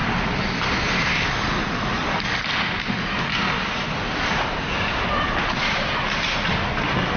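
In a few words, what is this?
ice hockey game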